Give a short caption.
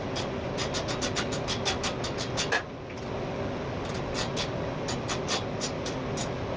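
Scattered metal clicks and knocks from tools being handled.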